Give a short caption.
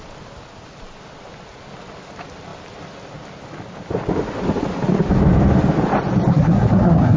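A thunderstorm: faint steady noise.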